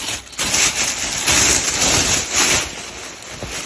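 Plastic shopping bag rustling and crinkling as a hand rummages in it, in irregular bursts that are loudest in the middle and fade towards the end.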